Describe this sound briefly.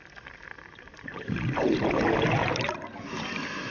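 Scuba diver breathing through a regulator underwater.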